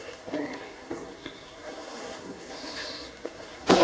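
Thin sheet-metal cabinet doors of a Tepro gas grill being handled, with a few faint light clicks, then a sudden louder knock near the end as a door is pushed shut.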